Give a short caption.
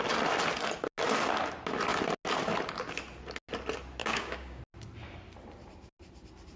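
Rummaging through a box of coloured pencils, a quick jumble of clatters and rustles, while searching for a blue one.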